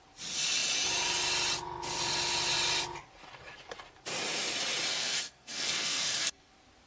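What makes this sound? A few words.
airbrush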